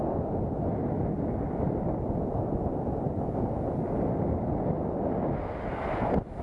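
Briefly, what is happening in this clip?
Wind buffeting the microphone of a camera on a paraglider in flight.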